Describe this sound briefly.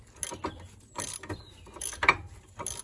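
Hand ratchet wrench clicking in short, irregular strokes as a loosened 15 mm brake caliper bracket bolt is wound out.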